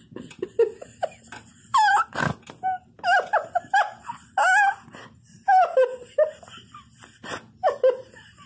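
A puppy giving a quick series of short, high yips that dip in pitch, with a sharp knock about two and a half seconds in.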